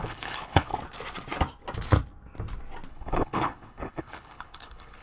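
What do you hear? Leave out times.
Foil wrappers of Upper Deck Series 2 hockey card packs being torn open and crinkled by hand, with cards handled and flicked. Irregular crinkles and rips.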